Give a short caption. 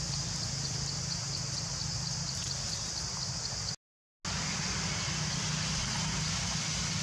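Steady outdoor background noise: a low hum under a high, even hiss, with a couple of faint clicks.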